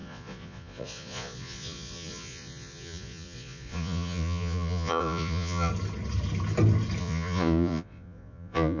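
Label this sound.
water tap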